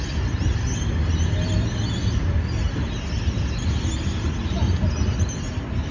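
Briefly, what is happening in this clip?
Station platform ambience.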